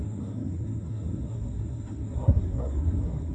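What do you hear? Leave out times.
Outdoor evening ambience.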